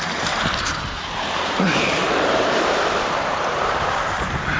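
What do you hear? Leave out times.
Strong wind buffeting the microphone over small waves lapping on a gravel shore.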